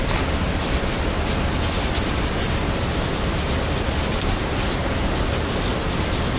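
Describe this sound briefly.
A small piece of copper jewelry being buffed by hand with a polishing pad, taking the liver-of-sulfur darkening off for an antiqued look. Quick, irregular scratchy rubbing strokes, with a few sharp clicks.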